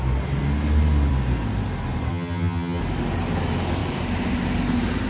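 Low rumble of a motor vehicle's engine running near by, swelling about a second in and then holding steady.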